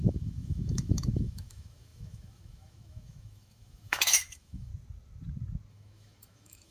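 Miniature toy kitchenware being handled and set down on concrete: muffled handling rumble with a couple of light metallic clinks from a tiny steel pot at the start, then one sharp clatter about three and a half seconds in as a piece is put down, followed by softer handling sounds.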